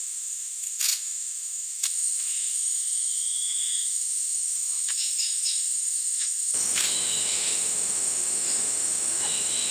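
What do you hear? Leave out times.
Rainforest insect chorus, a steady high-pitched buzz.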